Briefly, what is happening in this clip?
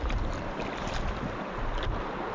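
Shallow river water running steadily over stones, with gusts of wind buffeting the microphone now and then.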